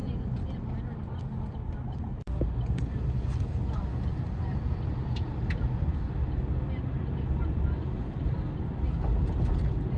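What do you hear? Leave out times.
Steady road noise heard inside a moving car: a low engine and tyre rumble through the cabin, with a few short clicks.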